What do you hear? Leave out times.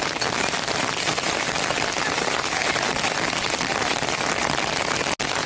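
Steady rain falling, an even hiss of drops that keeps up without let-up.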